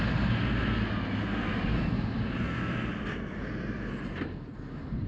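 Fire engine's pump engine running with a steady drone, slowly fading over a few seconds.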